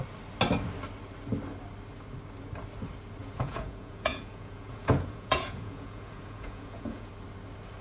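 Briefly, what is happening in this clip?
Shredded cabbage, carrot and glass noodles being stir-fried in a wok.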